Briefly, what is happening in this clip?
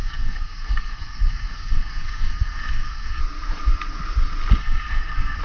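Wind buffeting the microphone and tyre rumble from a bicycle in motion, with a faint steady whine and scattered knocks and clicks from bumps.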